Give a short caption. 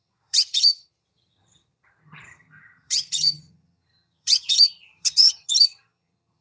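Crimson sunbird calling.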